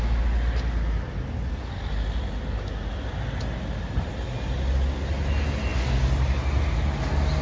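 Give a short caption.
Road traffic on a city street.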